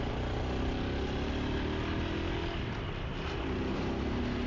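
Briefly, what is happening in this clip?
Honda Super Cub C125's single-cylinder four-stroke engine and exhaust under way, its pitch climbing and dropping back several times through the gears, over a steady low wind rumble on the microphone.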